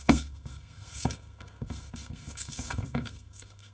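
Sandpaper rubbing against the copper commutator of a hammer drill's armature in repeated short scratchy strokes, sanding off an oxide layer. A sharper knock comes about a third of a second in.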